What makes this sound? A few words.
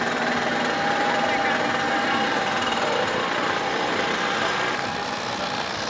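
motor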